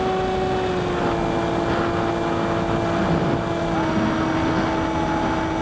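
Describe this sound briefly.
Electric motor and pusher propeller of an AXN Floater Jet RC plane whining steadily in flight, heard from its onboard camera over a steady hiss.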